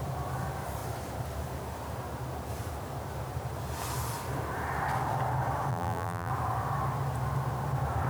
Before our tour of the Twentynine Palms Marine Combat Center, the largest military base on earth, the wind howled.